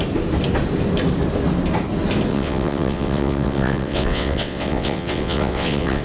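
Tram running along its line: a steady rumble of wheels on rails, broken by many sharp, irregular clicks and knocks as the wheels pass over rail joints.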